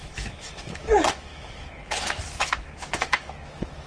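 A short voiced grunt about a second in, then a scattering of sharp knocks and rattles, some close together.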